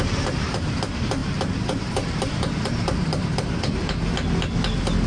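Rapid, evenly paced hammer taps on metal, about four a second, as a new steering-head bearing is driven into a Kawasaki Z1000's steering head. A low background rumble runs underneath.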